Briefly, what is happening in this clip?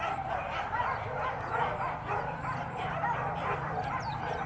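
A pack of leashed boar-hunting dogs barking and yelping over one another without a break, a dense continuous din of many dogs at once.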